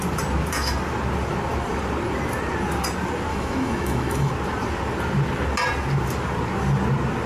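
A few light metallic clinks of a stainless-steel plate and bowl as lime wedges are handled, the loudest about five and a half seconds in, over a steady low hum.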